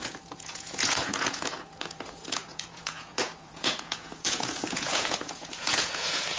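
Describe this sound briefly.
Clear plastic shrink-wrap being torn and peeled off a camera box, crinkling, with sharp crackles and snaps.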